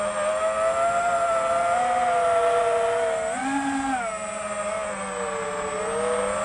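FPV quadcopter's motors and propellers whining as heard from the onboard camera. The pitch wavers with throttle: it swells briefly about three and a half seconds in, sags a little after, and climbs again near the end.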